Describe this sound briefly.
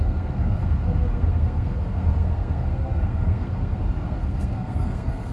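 Low rumble of a Skoda Kodiaq's engine and tyres heard inside the cabin while driving slowly through town.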